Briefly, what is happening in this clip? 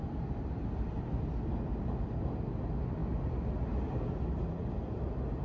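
New York City Subway R46 train running past along the platform.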